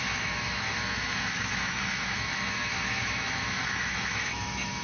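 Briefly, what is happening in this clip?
Handheld rotary tool running steadily as it engraves a thin metal headband plate.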